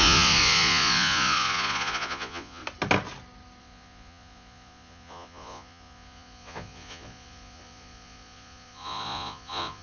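A homemade axial-flow jet engine, spun dry by an RC car brushless motor, winds down with a falling whine that breaks into a rapid pulsing rattle and dies away about three seconds in. There are a few faint knocks from handling. About nine seconds in, the motor starts again in short, stuttering high-pitched bursts. The uploader puts the motor's vibration down to a shaft adapter that runs slightly out of true.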